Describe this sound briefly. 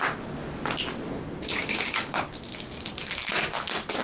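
Boots crunching over a gritty floor strewn with litter, a string of short crushing steps.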